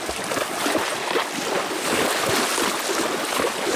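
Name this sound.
horse wading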